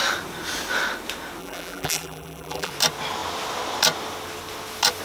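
Clock ticking: four sharp single ticks, one each second, starting about two seconds in.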